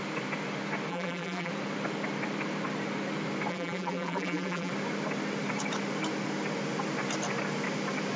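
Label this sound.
computer mouse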